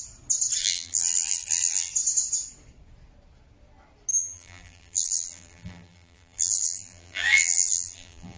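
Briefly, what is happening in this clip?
Blue-crowned hanging parrot (serindit) calling: short, very high-pitched chirps repeated in quick runs of several notes, with short pauses between the runs.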